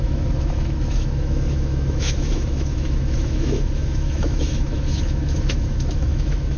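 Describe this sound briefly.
Piper Warrior PA-28-161's four-cylinder Lycoming engine idling steadily, heard from inside the cockpit, with a few light clicks over it.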